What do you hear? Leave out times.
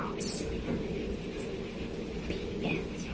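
A woman whispering softly close to the microphone.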